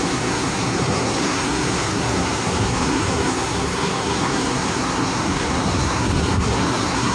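Muddy floodwater rushing over a road in a steady wash, with wind buffeting the microphone. The sound cuts out for a split second near the end.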